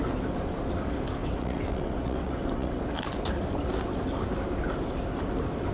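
Crisp sugar cream cracker being chewed, with faint crunching ticks. A quick run of three or four sharp crackles about halfway through.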